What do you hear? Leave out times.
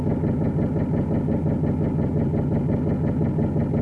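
Inboard engine of a motor cruiser running steadily under way, a loud, fast even chugging.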